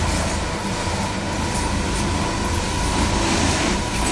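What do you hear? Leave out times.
Maxis automatic carpet washing machine running, its rotating brush discs scrubbing a wet, foamy carpet: a steady motor hum under a dense hiss of brushes and water.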